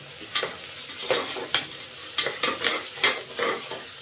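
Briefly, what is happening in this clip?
Metal spoon scraping and clinking against the inside of a pressure cooker as soaked chana dal and ginger-garlic paste are stirred and fried in hot oil, over a steady sizzle.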